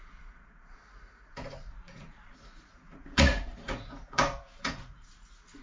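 Metal mounting clips clicking and clanking against the rim of an upturned stainless steel sink as they are fitted by hand. A string of sharp knocks starts about one and a half seconds in, the loudest about three and a half seconds in, and the steel rings briefly after some of them.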